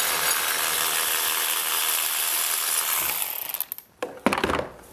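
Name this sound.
cordless ratchet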